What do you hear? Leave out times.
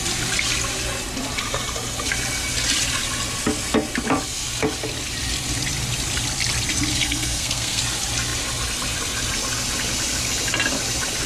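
Tap water running into a small metal sink as hands are washed under the stream.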